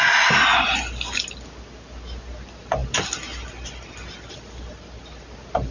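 A short, loud rustling noise lasting about a second near the start, then a few faint light taps and scrapes as a thin stick is drawn through wet acrylic paint on a canvas.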